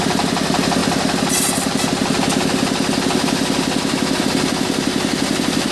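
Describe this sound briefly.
Sawmill band saw running and ripping lengthwise through a mahogany log, a loud, steady, fast-pulsing machine noise.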